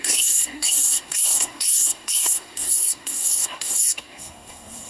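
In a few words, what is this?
knife sharpening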